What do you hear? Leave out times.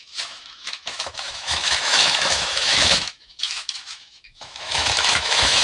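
Crumpled brown packing paper being pulled out of a cardboard shipping carton, crinkling and rustling in several spells.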